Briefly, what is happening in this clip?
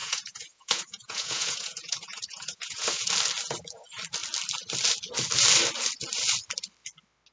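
Plastic postal mailer bag crinkling and rustling in irregular crackles as it is opened by hand and a cardboard box is pulled out of it.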